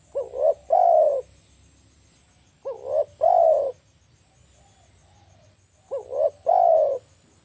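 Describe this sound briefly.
Spotted dove cooing its lure call.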